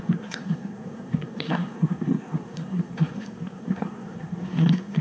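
Close-up mouth sounds of chewing a veggie bean-burger sandwich, with small irregular crunches from the sliced cucumber and onion. A louder bite or chew comes about five seconds in.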